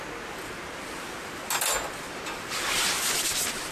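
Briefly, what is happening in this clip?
A few sharp knocks and clatters of objects being handled, over a steady background hiss.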